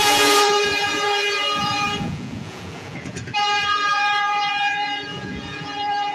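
Express train rushing through at speed: a burst of noise as the locomotive passes, then its horn sounds in two long blasts, the second starting about three and a half seconds in, over the rumble of coaches going by.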